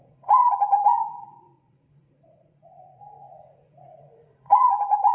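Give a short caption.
Zebra dove (perkutut) cooing.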